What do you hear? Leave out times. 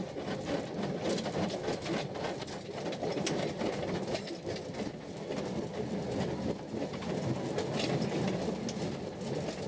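Open narrow-gauge railway carriage running along the track: a steady rumble with frequent irregular clicks and clatter from the wheels on the rails.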